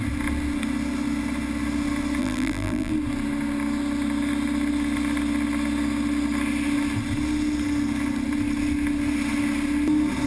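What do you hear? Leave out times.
Excavator engine and hydraulics running steadily, heard from inside the cab. The tone rises briefly several times as the hydraulics take load, swinging and tilting the gravel-spreading bucket.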